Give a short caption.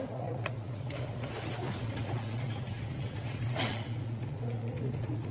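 Hand tools working on engine parts: pliers and a screwdriver make a few sharp metallic clicks against hose clamps and the throttle body bracket. A steady low hum runs under them.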